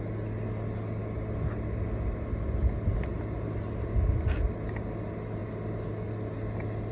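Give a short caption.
Handling of a disassembled hydraulic cab jack pump as it is wiped with a paper towel.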